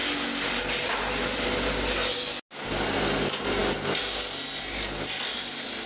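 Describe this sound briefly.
Brake-shoe lining machine running steadily: an electric motor hum with a harsh grinding hiss as motorcycle brake shoes pass through on a chain conveyor.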